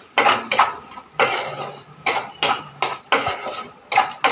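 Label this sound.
spatula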